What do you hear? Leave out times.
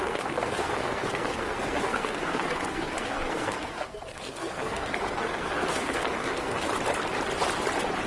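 Rocky mountain stream rushing and splashing over stones and small cascades, a steady rush of water.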